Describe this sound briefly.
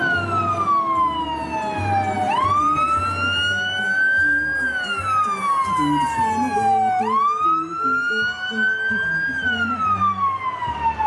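Fire truck sirens wailing.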